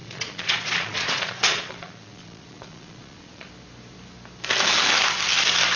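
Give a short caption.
Paper being handled and crumpled in several short rustling bursts.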